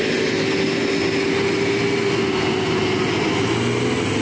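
Hino dump truck's diesel engine running steadily under heavy load as the truck pulls through deep mud, with a constant engine tone and a low rumble.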